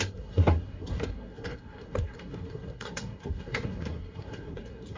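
Knocks and clicks of a pot and utensils being handled on a galley gas stove, with two heavier thumps in the first second and a scatter of sharp clicks after.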